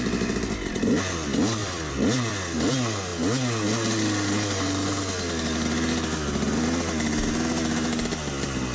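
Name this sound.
dirt bike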